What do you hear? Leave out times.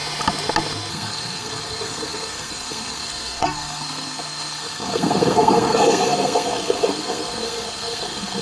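Scuba diver exhaling through a regulator underwater.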